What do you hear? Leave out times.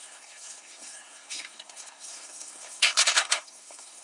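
Kitchen faucet running into the sink while something is washed under it by hand.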